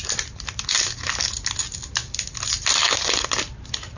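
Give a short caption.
Plastic wrapper of a basketball trading-card pack being torn open and crinkled.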